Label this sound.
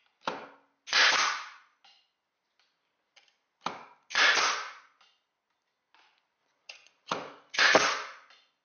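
air stapler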